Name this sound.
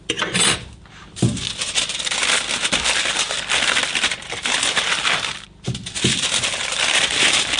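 aluminum foil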